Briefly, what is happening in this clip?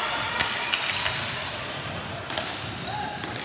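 Ball hockey play.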